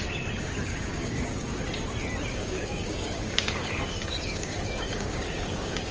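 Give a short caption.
Field-recorded outdoor ambience: a steady low rumble of background noise with faint, scattered bird chirps, and three sharp clicks spread through it.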